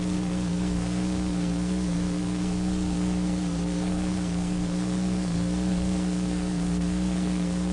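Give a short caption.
Steady electrical hum with tape hiss from the blank end of an old videotape being played back: one low buzzing tone with several fainter overtones above it, and no programme sound.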